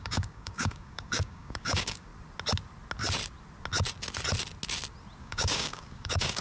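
A knife scraped down a ferrocerium rod (fire steel) over and over, two to three sharp rasping strikes a second, some strokes drawn out longer. Each strike throws sparks onto featherstick wood curls, which are taking sparks but not yet catching light.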